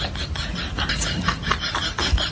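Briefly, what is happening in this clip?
Rapid light clicks and scuffs of a cat's paws and claws on a wooden floor and mirror as it spars with its reflection.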